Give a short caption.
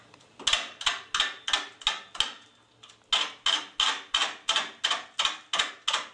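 Roughing gouge taking an interrupted cut on a large, out-of-round big-leaf maple root turning slowly on a VB36 wood lathe.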